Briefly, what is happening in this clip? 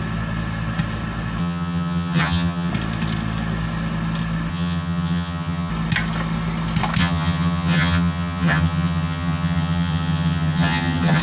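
Popcorn popping in a Todd English Robo Cooker.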